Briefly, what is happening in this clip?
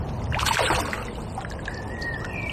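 A hooked tench splashing and sloshing at the surface as it is played in close on float tackle. The splashes come in short bursts.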